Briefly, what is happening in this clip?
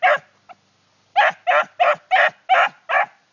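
Beagle baying on a rabbit's trail.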